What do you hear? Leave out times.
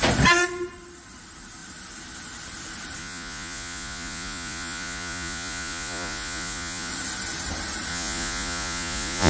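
Ivatt Class 2MT tank engine 41241 with steam hissing steadily.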